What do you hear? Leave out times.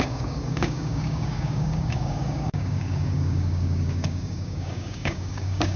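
Steady low hum of a motor vehicle running in the background, with scattered sharp knocks and clicks from a BMX bike riding on concrete.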